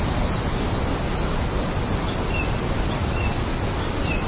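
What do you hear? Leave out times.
Steady rain hiss with birds calling over it.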